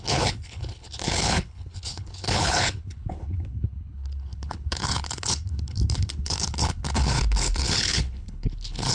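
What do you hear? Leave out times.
Double-sided Velcro pieces being peeled off a Velcro-covered base over and over.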